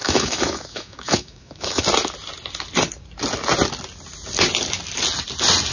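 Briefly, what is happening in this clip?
Plastic shrink wrap crinkling and tearing as it is peeled off a boxed CD album, in a string of short rustling bursts.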